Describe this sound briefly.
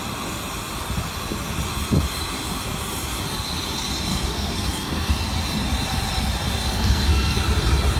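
Steam train.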